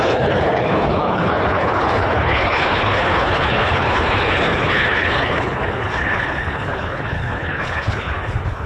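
F-15 fighter's twin jet engines during landing and rollout, a loud steady roar with a high whine that rises and falls, easing off over the second half. The jet has lost its hydraulics, so it cannot brake and is rolling out to catch the arrestor cable with its tail hook.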